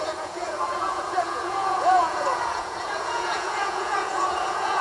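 Indistinct voices and background noise from a televised boxing bout, heard thin and without bass through a TV speaker.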